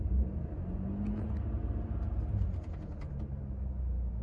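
2020 Chevrolet Colorado's 3.6-litre V6 running in park, heard from the driver's seat, idling and then lightly revved, rising to about 2000 rpm near the end.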